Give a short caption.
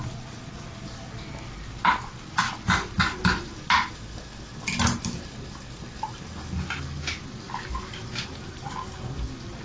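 Kitchen knife chopping spring onions on a plastic cutting board.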